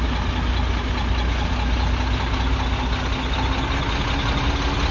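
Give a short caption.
Shacman F3000 8x4 dump truck's diesel engine idling.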